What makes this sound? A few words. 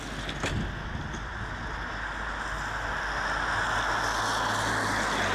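siren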